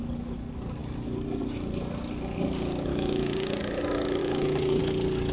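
A small engine running steadily with a droning hum, growing louder from about halfway through.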